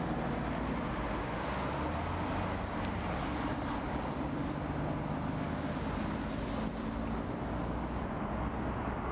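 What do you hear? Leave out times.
Road traffic: diesel lorries and cars going round and pulling away, a steady mix of engine and tyre noise.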